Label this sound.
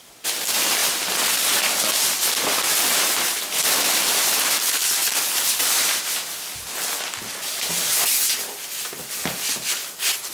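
beard trimmer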